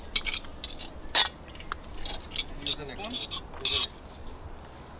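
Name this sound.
kitchen utensils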